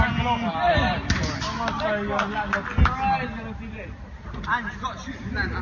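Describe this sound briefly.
Futsal ball being kicked and bouncing during play: sharp, irregular thuds scattered throughout.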